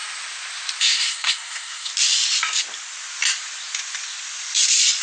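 Kitchen knife peeling and cutting cucumbers over a plate: short, thin scraping strokes of the blade on the skin about a second apart, with one sharp click near the middle.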